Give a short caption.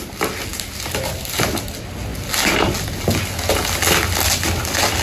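Bubble wrap crinkling and rustling as it is handled and pulled off a packaged item by hand.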